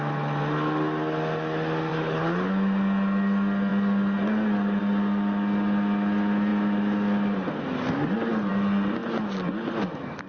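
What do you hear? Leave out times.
1993 Sea-Doo XP personal watercraft's two-stroke engine running under way, its pitch rising and falling as the throttle is opened and eased off.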